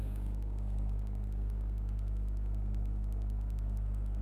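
Steady low-pitched hum with a faint, regular ticking above it.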